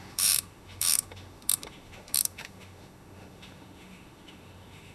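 A hand ratchet tool clicking in four short bursts as it tightens the oil drain plug back into a TorqStorm supercharger's aluminium housing, within the first two and a half seconds, over a faint steady hum.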